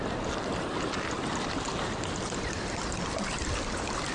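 Steady noise of moving water and wind, with a few faint ticks scattered through it.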